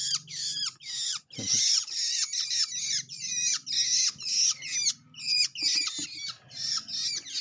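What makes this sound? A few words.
shrike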